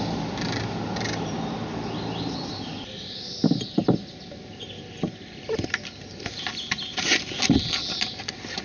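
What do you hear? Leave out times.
A cat's claws scratching dry, weathered wood.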